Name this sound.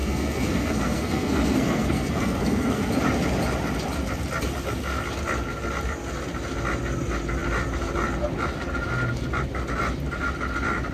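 car wash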